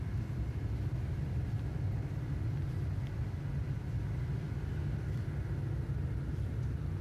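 Steady low rumble of outdoor background noise, with no distinct events on top.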